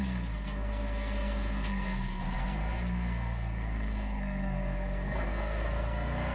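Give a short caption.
Motorcycle engine running steadily while riding.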